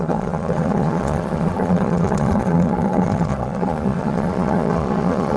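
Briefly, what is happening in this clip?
Steady rushing rumble of snow being pushed and thrown off a 72-inch Eagle plow blade on a 1996 Suzuki Carry mini truck, mixed with the truck's engine running.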